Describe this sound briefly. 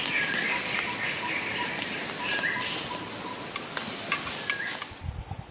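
Forest ambience.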